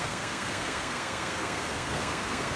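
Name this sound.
ocean waves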